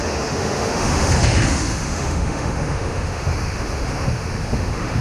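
Ocean waves breaking and whitewater rushing around a kayak at close range, with wind buffeting the microphone. The rush is loudest about one and a half seconds in.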